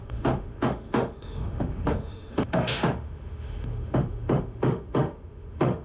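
Hammer blows on a thick wooden plank, sharp strikes at about three a second with a short pause about halfway, stopping suddenly near the end.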